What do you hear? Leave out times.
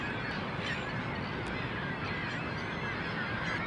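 A large flock of birds calling continuously, many short calls overlapping at once at a steady level.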